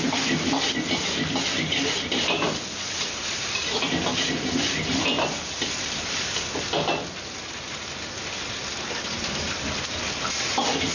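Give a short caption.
Metal ladle stirring and scraping fried rice in a wok over a high gas flame, with a fast clatter of ladle strokes against the wok over steady sizzling.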